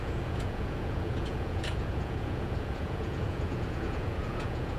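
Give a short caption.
Steady low rumble of railway station ambience on a platform.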